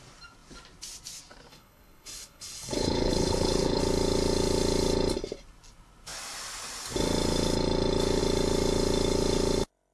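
Small airbrush-kit compressor running with a steady hum, with air hissing through the airbrush as it sprays a base coat onto a crankbait. It comes in two runs of a few seconds each, with a short, quieter lull between them, and cuts off suddenly near the end. Light handling sounds come before the first run.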